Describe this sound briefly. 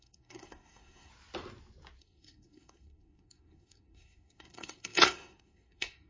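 Kinder Joy egg's foil wrapper and foil lid being torn, peeled and crinkled, with light handling of the plastic egg halves. The crackling comes in scattered bursts.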